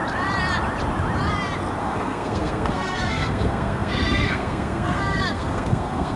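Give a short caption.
An animal calling repeatedly.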